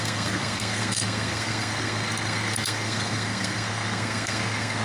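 A few light metal clicks, the sharpest about three seconds in, as an oiled connecting rod and its cap are handled and fitted onto the crankshaft journal of a Nissan MR18 engine, over a steady low hum.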